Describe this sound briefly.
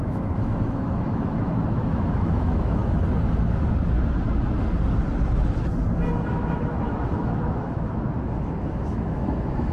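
Downtown street traffic: cars and other vehicles driving past at close range, a steady low engine and tyre rumble.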